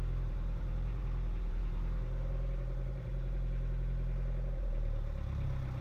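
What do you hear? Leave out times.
Fishing pumpboat's inboard engine, just started.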